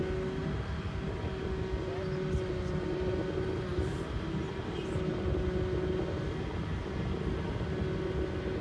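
Distant seaplane's propeller engine droning steadily on its takeoff run across the water, with wind rumble on the microphone.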